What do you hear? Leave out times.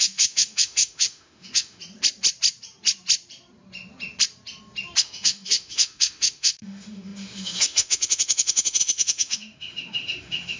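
Caged kapas tembak bulbul singing vigorously.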